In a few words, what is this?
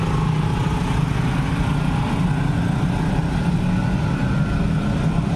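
crossing bell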